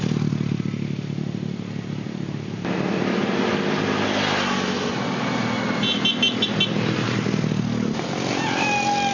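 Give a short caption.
Small motorbikes running along a road, engine sound mixed with wind and road noise.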